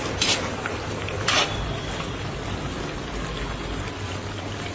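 Chicken karahi gravy sizzling and bubbling in a metal karahi, with two short scrapes of a metal spatula against the pan about half a second and one and a half seconds in.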